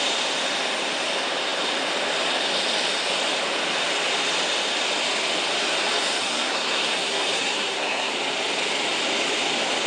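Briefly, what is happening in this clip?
Dash 8 Q400's two Pratt & Whitney Canada PW150A turboprops running on the ground after startup, six-bladed propellers turning.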